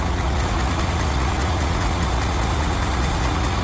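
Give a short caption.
International Paystar truck's engine and drivetrain running steadily at idle in gear, spinning the newly built driveshaft: a loud, even drone that holds unchanged throughout.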